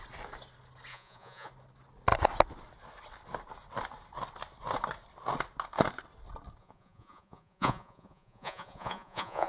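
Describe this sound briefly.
Hands assembling the wheels onto an air compressor's frame: sharp clicks and knocks from a wheel, its bolt, washers and nut, between stretches of rustling and scraping from the cardboard and styrofoam packing underfoot.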